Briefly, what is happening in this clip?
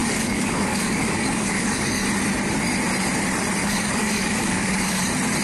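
Passenger train running at speed, heard from an open window: a steady, loud rumble and rush of the carriages on the track.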